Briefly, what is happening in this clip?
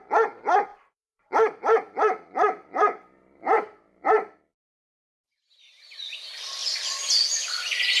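Dog barking.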